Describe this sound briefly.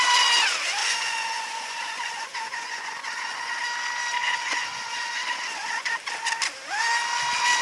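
Surpass Rocket 3670 2280kv brushless motor of a fibreglass RC mono speedboat, whining high at full throttle.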